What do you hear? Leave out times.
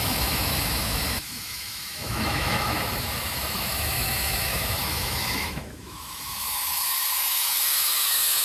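Air hissing in and out of a crack in coastal lava rock as the surf pushes and draws it, in four long breaths with a short pause between each, over the low rumble of the waves.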